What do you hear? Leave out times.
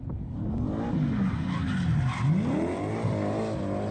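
BMW 540 drifting: its engine revs hard, the pitch swinging up and down as the throttle is worked, while the rear tyres squeal and skid.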